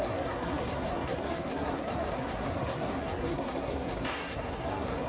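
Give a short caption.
Mechanical forging hammer pounding continuously, driving a set chisel through a red-hot iron bar to cut it into pieces.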